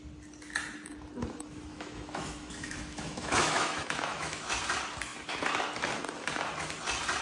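Crinkling and rustling of a foil snack pouch being handled, starting about three and a half seconds in and going on in short bursts, with a faint steady hum before it.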